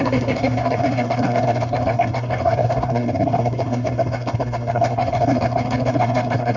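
Scratch-off lottery ticket being scratched off in quick, short, rapid strokes on a wooden desk.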